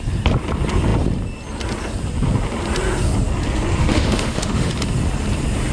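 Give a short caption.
Wind rushing over the microphone of a mountain biker's camera on a fast trail descent, with tyres rolling over dirt and scattered knocks and rattles from the bike.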